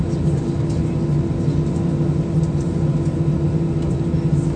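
Airliner's jet engines and cabin noise heard from a window seat while the plane taxis: a steady drone with a constant low hum and no rise in pitch.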